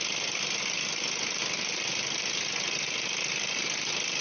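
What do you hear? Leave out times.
Small model Stirling hot-air engine running steadily, its linkages and piston giving a continuous light mechanical rattle.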